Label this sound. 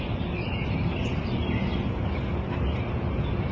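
birds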